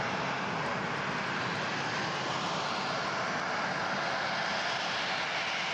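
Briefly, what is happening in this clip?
Engine of a single display aircraft making a low pass over the airfield: a loud, continuous engine sound whose pitch shifts slowly as it moves across the sky.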